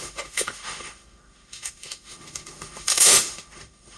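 A heavy-duty hook-and-loop (Velcro) strip being pulled apart, a short ripping rasp a little after three seconds in, with faint rustling and handling of the pieces before it.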